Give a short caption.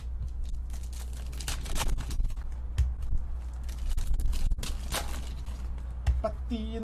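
Foil wrappers of Panini Optic baseball card packs crinkling and tearing as cards are pulled and handled: irregular crackling over a steady low hum.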